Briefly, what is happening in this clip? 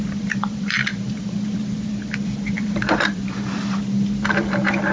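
Small hard-plastic carrying case and packaging handled by hand: an irregular scatter of clicks, taps and short scrapes as the case is lifted out of its box insert, set down and its clear flip lid opened. A faint steady low hum sits underneath.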